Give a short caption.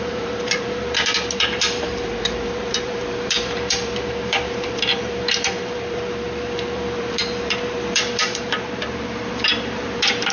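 Torque wrench with a 14 mm socket ratcheting and clicking as it tightens the cylinder head bolts on a 1.3L Suzuki Samurai engine in stages, with scattered sharp metal clicks and clinks. A steady hum runs underneath.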